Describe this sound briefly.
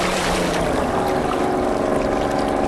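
Boat engines running: a steady droning hum made of several tones, which shifts in pitch a few times as boats work in the harbour. There is a wash of water and wind noise underneath.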